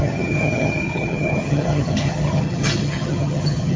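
CN freight cars rolling past with a steady low rumble. A thin high wheel squeal comes in briefly over the first second and a half as the train takes the junction onto the diverging line, and a little past halfway two sharp clacks sound as wheels cross the rail joints.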